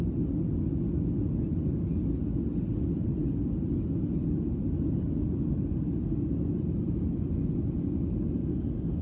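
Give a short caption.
Steady low rumble of a Boeing 737-800's CFM56-7B turbofan engines and rushing air, heard inside the passenger cabin during the climb after takeoff.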